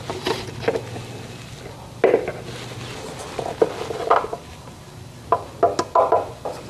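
Scattered plastic clicks and knocks as an oil-fill funnel and its red screw-in adapter are handled and pulled out of the engine's oil filler neck, with a quick run of clicks a little after the middle, over a faint low hum.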